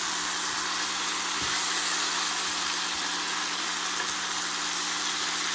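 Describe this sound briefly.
Seared oxtails coated in browning sizzling in a hot stockpot as they are stirred with a spatula: a steady hiss. A steady low hum runs underneath.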